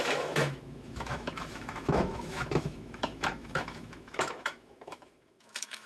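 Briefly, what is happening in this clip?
Plastic case of a Ryobi One+ P117 battery charger being handled on a workbench: a scraping rustle as it is turned over.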